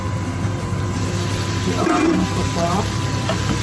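Pork adobo with eggplant and green beans sizzling in a frying pan on a gas hob while a wooden spoon stirs it.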